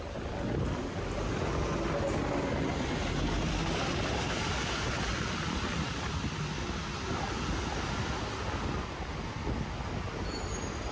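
Steady rumble of passing vehicles.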